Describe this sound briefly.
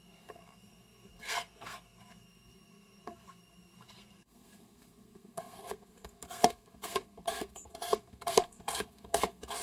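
Chef's knife slicing a raw potato into thin slices on a wooden cutting board, the blade coming down against wooden chopsticks laid either side.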